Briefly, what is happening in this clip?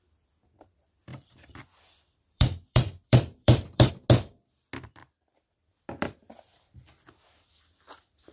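Hammer blows on a steel rivet setter, driving a copper saddle maker's rivet through a leather knife sheath against an anvil.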